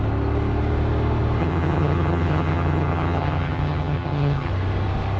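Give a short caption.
Can-Am Maverick X rs side-by-side's engine running steadily while driving along a dirt road, with a strong low hum; its pitch rises and shifts a little now and then as the speed changes.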